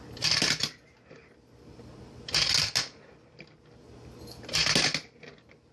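Handboard's wheels and deck clattering on a hard countertop as it is rolled and snapped through tricks: short bursts of clacking and scraping, four of them about two seconds apart.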